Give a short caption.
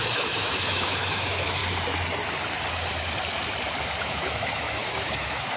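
Water running steadily along a shallow irrigation ditch, an even rushing and trickling sound.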